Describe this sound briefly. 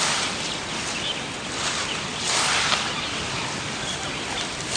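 Tall grass rustling as Asian elephants feed in it.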